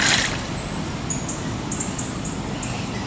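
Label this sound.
duck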